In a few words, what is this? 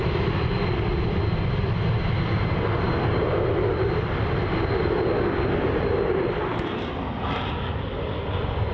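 jet engine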